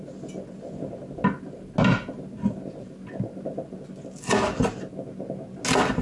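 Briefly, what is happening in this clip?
Kitchen cleaver chopping spring onions on a wooden cutting board.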